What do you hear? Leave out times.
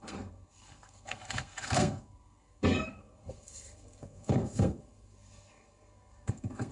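Irregular knocks, thunks and clatters of shelves, drawers and containers being handled and set down inside a refrigerator during cleaning.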